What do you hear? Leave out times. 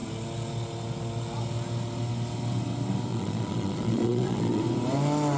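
Drag-racing motorcycle engines.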